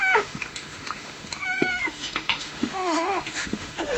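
Newborn golden retriever puppies squeaking and whimpering: about four faint, short, high-pitched cries that bend up and down in pitch, spaced a second or so apart.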